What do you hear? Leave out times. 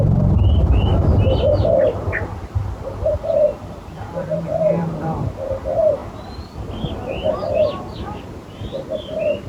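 Spotted doves cooing in repeated low phrases, with small birds chirping high and quick in short clusters. A low rumble.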